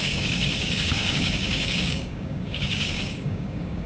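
Small resin diamond-painting drills poured and shaken in a plastic tray: a hissing rattle for about two seconds, then a shorter one after a brief pause.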